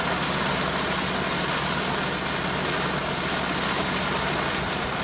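Steady drone of a fire engine running its pump, mixed with the hiss of several hose streams spraying water, with no breaks or single knocks.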